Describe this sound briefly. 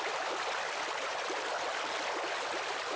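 Creek water running, a steady even rush that slowly fades away.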